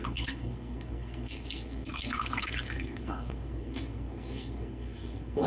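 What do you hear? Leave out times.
A metal spoon stirring liquid in a ceramic bowl.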